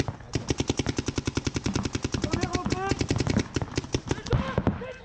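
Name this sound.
paintball marker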